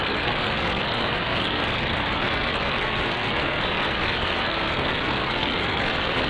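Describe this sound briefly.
Steady, loud rush of wind over an action camera's microphone on a Honda Fireblade motorcycle at motorway speed, an even hiss with no breaks.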